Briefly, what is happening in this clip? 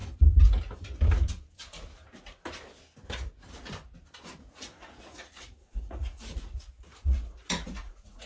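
Footsteps and a dog's claws clicking on a wooden floor, mixed with scattered knocks.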